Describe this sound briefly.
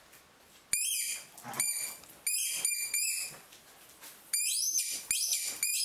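Squeaky dog toy squeaked over and over as a beagle chews it.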